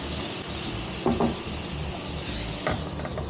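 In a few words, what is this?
frying pan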